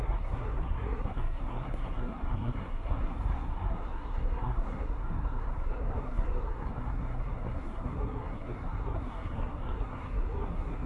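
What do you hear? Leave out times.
Steady road noise of a car cruising at highway speed, heard inside the cabin: a constant low rumble with tyre hiss from wet pavement.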